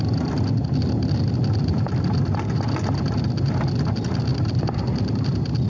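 Steady road and engine rumble of a police car driving at speed in a pursuit, picked up inside the cruiser, with a faint steady high-pitched whine above it.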